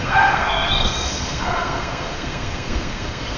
Evening Pennypack Park sounds
Recorded in Pennypack Park outside of Philadelphia, PA, USA, in May 2020.
bird, birds, birdsong, field-recording